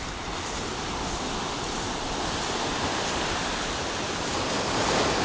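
Sea surf breaking and washing up a sandy beach, with wind buffeting the microphone as a low rumble. The wash swells louder about four and a half seconds in.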